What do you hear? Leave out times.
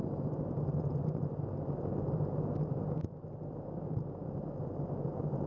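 Electric skateboard's wheels rolling over an asphalt road: a steady loud rumble.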